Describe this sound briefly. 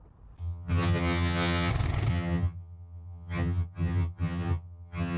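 Kawasaki STX-R 1200 jet ski's two-stroke triple engine cranked on its starter in repeated bursts, catching briefly on starter fluid and dying each time.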